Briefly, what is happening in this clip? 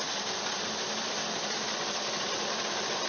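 Electric-motor-driven grain augers running, with a steady hiss of grain pouring through them into a transfer pit over a steady motor hum.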